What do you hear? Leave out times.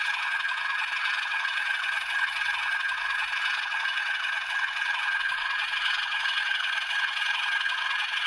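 Sound-fitted model Class 37 diesel locomotive playing its diesel engine sound through a small onboard speaker, running steadily with no real bass as the model moves slowly along the track.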